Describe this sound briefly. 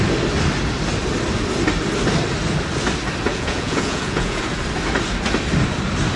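Freight train cars rolling past at speed: a steady rumble of steel wheels on rail, with the wheels clacking over rail joints.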